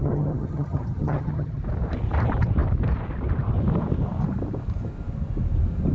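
Wind buffeting the camera microphone: a loud, steady low rumble. A few brief, fainter sharper sounds come through it around the middle.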